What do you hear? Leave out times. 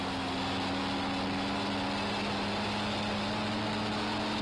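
HoverJet GT hovercraft's engine and ducted fan running loud under changing throttle.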